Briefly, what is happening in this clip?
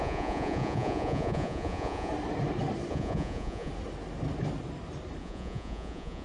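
Electric train running on the line.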